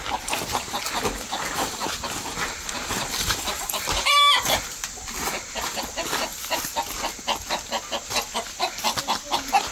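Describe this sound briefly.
Chickens clucking in a stream of short clucks.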